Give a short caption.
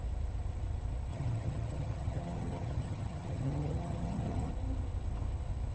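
A Ford 2.0 Zetec engine in a 1963 Austin Healey Sprite idling with a steady low rumble.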